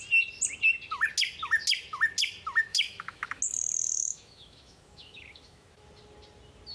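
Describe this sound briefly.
Common nightingale singing: three loud, varied phrases of repeated whistled notes, quick down-slurred notes and dry rattling trills, with short pauses between them.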